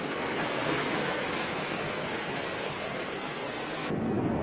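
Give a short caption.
Sea waves rushing and wind as a sailing ship cuts through choppy water.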